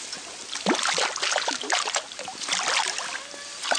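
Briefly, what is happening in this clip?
Hooked brown trout splashing at the surface of a shallow stream as it is reeled in, over trickling water, with scattered sharp clicks.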